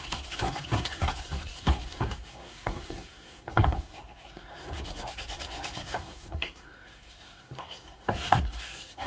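A cotton wool pad damp with dilute ammonia solution rubbing over a painted clock dial in quick, irregular scrubbing strokes as the dirt is cleaned off. The strokes soften for a few seconds past the middle, then pick up again.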